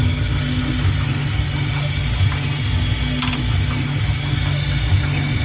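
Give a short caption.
Roland MDX-40 desktop CNC mill running, its spindle driving a conical bit that cuts letters into a jeweler's wax ring blank turned on the rotary fourth axis.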